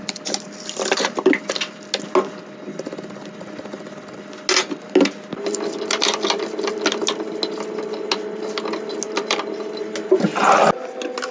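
Kitchen handling sounds as canned sweetcorn is tipped into a bowl of diced beetroot and the salad is mixed by hand: a series of sharp taps and clicks, the loudest about four and a half seconds in, then softer wet squishing and rustling.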